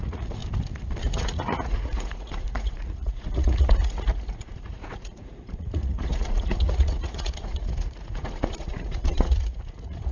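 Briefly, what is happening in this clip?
Rockrider 540S mountain bike riding fast down a rough dirt trail: tyres crunching over dirt and small stones.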